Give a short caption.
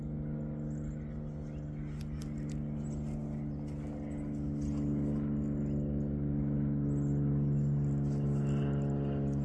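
A steady low droning hum at one fixed pitch, slowly growing louder, with faint high chirps over it.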